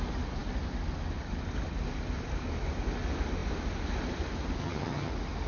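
Wind rumbling on the microphone over the steady wash of the sea against the shore rocks.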